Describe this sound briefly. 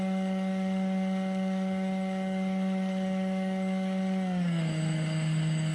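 Sky Eye FPV glider's brushless electric motor and pusher propeller, heard from the onboard camera, humming at a steady pitch.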